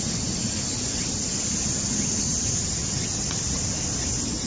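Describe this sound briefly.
A steady, high-pitched chorus of summer insects, shrilling without a break.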